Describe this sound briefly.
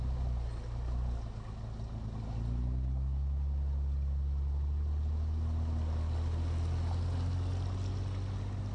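2009 GMC Yukon XL's V8 engine running under load while wading through a deep, muddy water hole, with water sloshing and splashing around the truck.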